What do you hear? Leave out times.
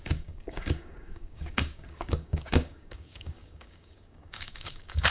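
Foil wrapper of a Contenders football trading-card pack crinkling and tearing as it is opened and the cards are pulled out.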